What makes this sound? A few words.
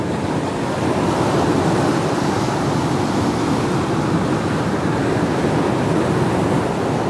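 ocean waves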